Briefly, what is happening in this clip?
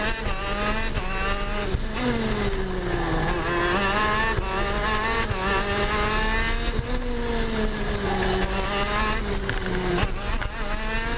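Onboard sound of a KZ shifter kart's 125cc two-stroke engine racing, its pitch climbing hard under acceleration and falling away into corners, over and over through the lap.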